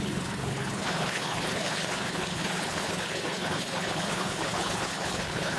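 A pump engine runs steadily, pumping floodwater out through a hose, under the rush and splash of the hose's jet of water. The rushing is louder from about half a second in until just before the end.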